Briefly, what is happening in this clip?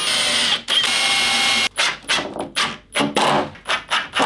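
Cordless drill running up through a steel shelf bracket into a plywood shelf.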